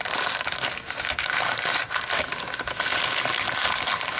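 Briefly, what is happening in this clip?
Plastic wrapping being crinkled and peeled off a handheld gadget: a dense crackling with many sharp snaps.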